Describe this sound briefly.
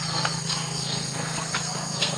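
Ambience of a caged layer-hen shed: steady insect chirring over a low hum.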